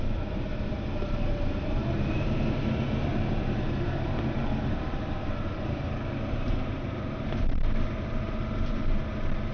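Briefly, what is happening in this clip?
Mercedes-Benz Citaro city bus running, a dense low drivetrain and road rumble with rattles.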